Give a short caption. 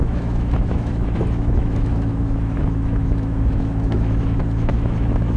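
Rewaco GTR turbo trike's engine running under way, its pitch climbing and dropping back several times as it pulls through the gears, with wind noise on the microphone.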